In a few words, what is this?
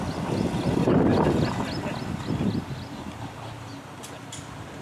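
voices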